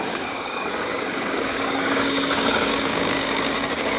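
Electric hand mixer running steadily, its twin wire beaters whisking beaten eggs in a glass bowl, being beaten towards the thick mousse-like stage for a sponge. A steady motor hum comes through about one and a half seconds in.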